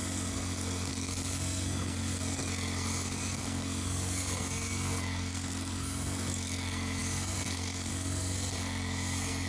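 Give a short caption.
Backpack brush cutter's petrol engine running steadily while the cutting head sweeps through tall grass.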